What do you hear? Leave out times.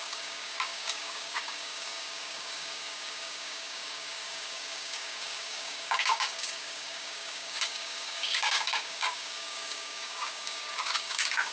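Irregular sharp clicks and knocks of hard plastic as a car's AC blower and evaporator housing is handled and taken apart on a tile floor, coming in scattered clusters.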